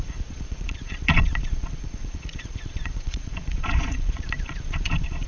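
Dark-eyed juncos at a seed feeder: scattered short, high chips and twitters, a thump about a second in as a bird lands on or knocks the feeder, and a brief rustle of wings about three and a half seconds in.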